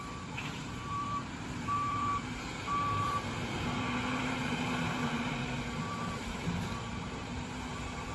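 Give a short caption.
Mack LR garbage truck's diesel engine running.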